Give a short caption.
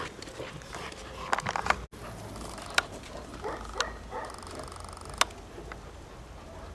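Shar-Pei puppies playing: short bursts of puppy vocalising in clusters, with panting and scattered sharp clicks.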